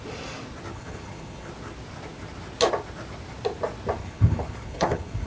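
Kaweco Sport fountain pen writing on notebook paper: a faint scratch of the nib near the start, then a run of short, sharp ticks as the nib makes its strokes from about two and a half seconds in, the first one the loudest.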